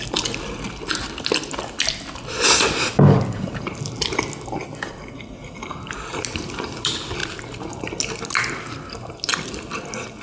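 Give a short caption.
Eating at a table: chopsticks clicking and tapping against ceramic bowls and plates in short irregular strikes, with wet chewing and slurping from several people.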